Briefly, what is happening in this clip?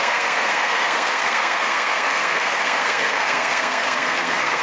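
Large audience applauding.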